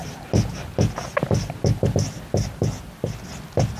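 Marker pen writing on a whiteboard: a string of short, faint strokes, with a brief squeak about a third of the way in.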